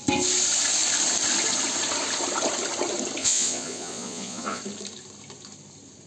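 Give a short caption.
Ginger-garlic paste and red chilli sizzling in hot oil in an aluminium pot.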